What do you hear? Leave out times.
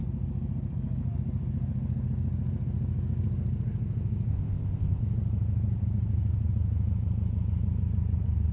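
Volkswagen Beetle pickup's engine idling steadily.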